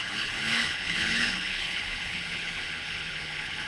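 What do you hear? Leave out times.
Snowmobile engine running under way, its pitch repeatedly rising and falling as the throttle is worked, over a steady hiss.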